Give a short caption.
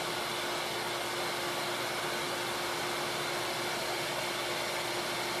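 Small benchtop disc sander running steadily: a constant motor tone over a loud, even hiss, while small plastic slider pieces are shaped against the spinning disc.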